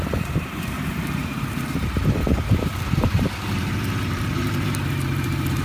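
GMC Jimmy SUV's engine running at low speed as the truck crawls off-road. About three and a half seconds in, the engine note settles into a steady, even hum. Before that, uneven gusts of wind buffet the microphone.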